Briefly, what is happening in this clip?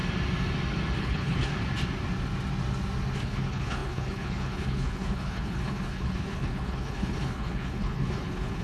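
Airbus A330-300 cabin noise while taxiing: a steady low rumble from the jet engines at idle and the rolling airframe, heard inside the cabin, with a faint steady hum above it.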